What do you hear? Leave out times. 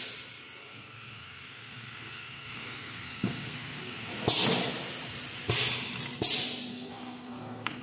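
Semi-automatic labeling machine for chew sticks cycling.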